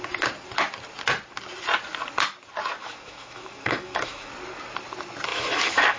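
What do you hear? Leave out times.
Plastic casing of a power bank being pressed back together by hand: a string of sharp plastic clicks and snaps as the halves are pushed into place, with rubbing and scraping of plastic between them.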